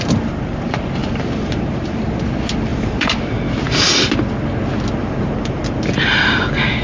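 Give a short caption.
Steady low hum in a car cabin.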